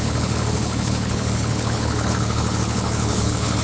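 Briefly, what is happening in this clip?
IMT 549 DV tractor's diesel engine running steadily under load, heard from the driver's seat, as it pulls a SIP Tornado 80 corn picker through the standing crop.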